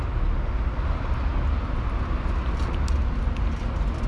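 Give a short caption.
Steady low rumble of city traffic.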